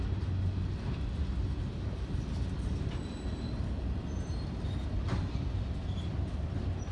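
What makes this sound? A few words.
freight train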